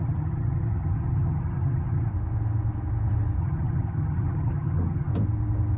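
Fishing boat's engine running steadily, a constant low hum, with a few short high-pitched calls over it at about four seconds and again near the end.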